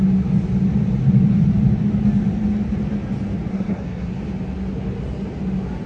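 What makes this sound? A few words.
hum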